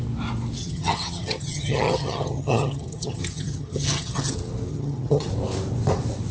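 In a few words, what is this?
dog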